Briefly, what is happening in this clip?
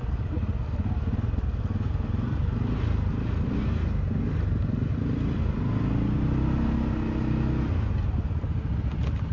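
ATV engine running as the quad is ridden, its revs rising and falling with the throttle.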